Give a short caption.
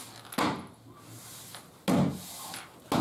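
Five knocks on solid pine as the doweled top is struck down by hand onto the unit, seating it on its dowels in a dry fit.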